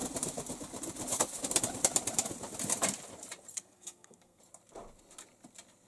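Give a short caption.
Young white pigeon's wings flapping as it takes off and flies across a room.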